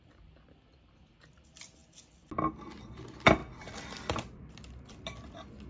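Crockery and packaging handling at a desk: a plastic cake wrapper crinkles, and a ceramic plate knocks sharply on the desk top about three seconds in. After that come a few light clicks of a metal fork against the plate.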